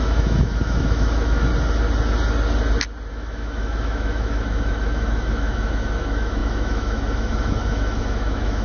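2002 Chevrolet Suburban's V8 idling just after a restart, heard from inside the cabin as a steady low hum. About two and a half seconds in there is a click, and the hum drops to a quieter steady level.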